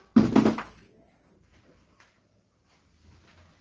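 A single short clatter of a plastic container being handled on a workbench, about a third of a second in, followed by quiet with one faint click.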